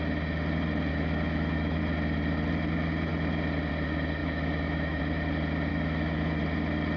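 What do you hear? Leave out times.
The 1298 cc engine of a Norma sports-prototype race car idling steadily, heard from on board the car.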